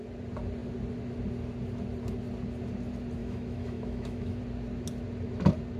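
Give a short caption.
Square-drive (Robertson) wood screws being turned in by hand with a screwdriver through a steel piano hinge into plywood: faint creaking turns over a steady hum.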